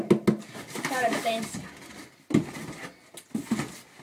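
Cardboard box being gripped and turned by hand: a few sharp knocks and scuffs of cardboard, three in quick succession at the start and more later, with a little quiet speech in between.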